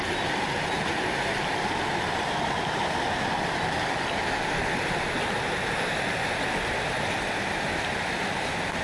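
Steady rushing of a rocky creek.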